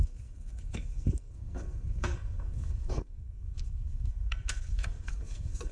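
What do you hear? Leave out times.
Irregular metal clicks, clinks and scrapes of a Torx T-handle driver working the bolts of a motorcycle's rear footpeg and brake-pedal bracket, over a steady low rumble.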